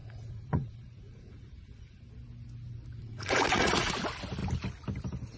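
A knock against a small boat's hull. Then, about three seconds in, a short burst of water splashing and sloshing as a released hen wood duck splashes away from the boat. Another knock comes near the end.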